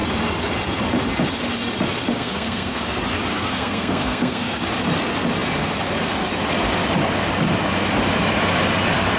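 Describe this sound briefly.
KiHa 185 diesel railcar pulling in, its wheels and brakes giving a long high squeal as it slows, over the rumble of its diesel engine.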